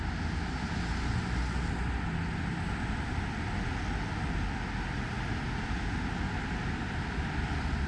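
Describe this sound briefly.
Steady heavy road traffic on a wide city avenue.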